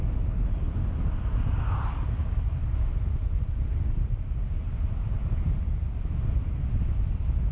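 Strong wind buffeting the handlebar-mounted action camera's microphone as an electric tandem bicycle rides at about 35 mph, a loud, steady rumble. A brief higher-pitched sound rises over it about one and a half seconds in.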